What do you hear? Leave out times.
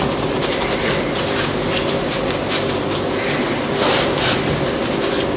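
Hands pressing, folding and rolling baguette dough on a floured wooden worktop: soft dry rubbing and patting.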